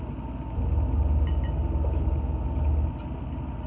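A low, steady rumble that swells about a second in and drops back near the end, with a few faint clicks of fingers picking seafood from a glass bowl.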